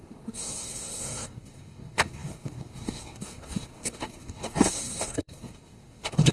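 Fine-tip pen scratching across paper in two strokes of about a second each, with scattered light taps and knocks from the pen and hand against the drawing sheet.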